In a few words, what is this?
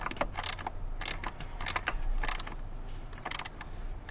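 ratchet wrench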